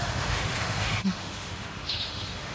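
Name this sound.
bird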